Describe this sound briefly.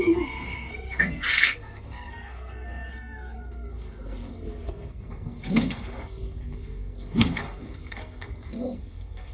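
Bird sounds in a pigeon loft.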